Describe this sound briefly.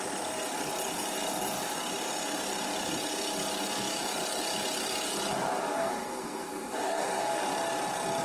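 TRAK DPM bed mill face-milling an aluminum block with a 1-inch cutter: spindle running and the cutter cutting steadily across the top of the part.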